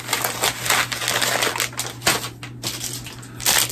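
Face-mask packets and other packaged products being handled: crinkling of the packaging and a quick run of small clicks and taps, with a louder knock about three and a half seconds in.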